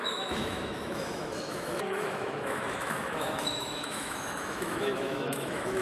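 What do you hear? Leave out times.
Table tennis rally: the ball clicking back and forth off the paddles and the table in a large, echoing hall, over a steady background of indistinct voices.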